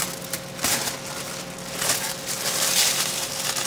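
Plastic cling wrap crinkling and rustling as it is peeled off a glass baking dish, in irregular soft crackles.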